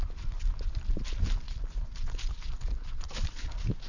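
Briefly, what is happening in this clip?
Rapid, rhythmic knocking and rubbing from a camera harness on a walking dog: its paw steps and the mount jostling on its back, over a low rumble.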